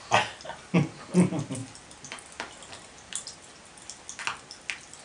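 Cola popping candy crackling in the mouth: scattered sharp little pops and clicks, irregular throughout. A brief low vocal sound comes about a second in.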